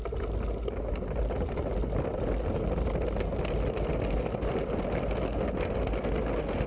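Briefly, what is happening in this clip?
Mountain bike ride on a helmet camera: the bike rattling and knocking over rough trail, with wind rumbling on the microphone.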